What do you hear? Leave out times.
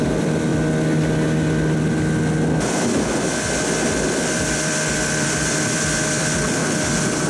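Outboard motor on a small aluminium Vilbot 46 motorboat, running at a steady cruising speed under way, its engine note holding even throughout.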